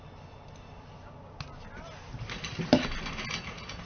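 Rustling handling noise with one sharp knock about three seconds in, as equipment on the tabletop is picked up and moved.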